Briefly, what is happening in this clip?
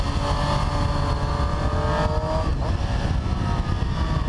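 Onboard sound of a Triumph Street Triple 765 RS's three-cylinder engine at track speed.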